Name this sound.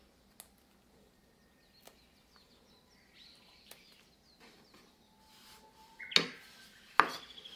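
knife chopping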